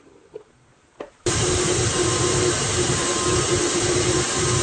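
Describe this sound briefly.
Powder-coating spray gun blowing powder with compressed air.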